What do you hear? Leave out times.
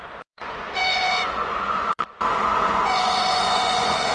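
Trains passing through a station sounding their horns.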